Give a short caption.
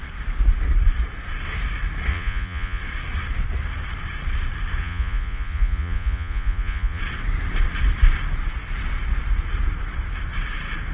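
Snowboard scraping and hissing over bumpy, cut-up piste snow, the hiss swelling and easing, with wind noise on the camera microphone.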